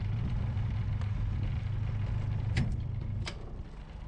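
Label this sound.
outboard motor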